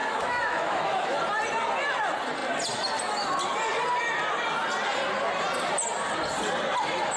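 A basketball being dribbled on a hardwood gym floor during a game, against steady crowd chatter and shouting from the bleachers, echoing in the gymnasium.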